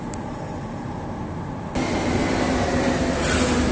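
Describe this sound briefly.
Berlin U-Bahn train running in an underground station. Its electric motors whine, falling in pitch as it slows.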